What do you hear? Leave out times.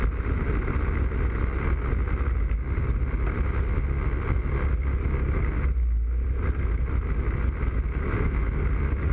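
ATV engine running steadily under way, heard close up from a camera on its front rack.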